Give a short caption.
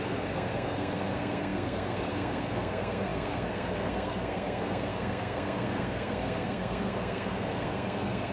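Steady mechanical rumble with a low hum from commercial dish-room machinery, running without change, with a faint click or two.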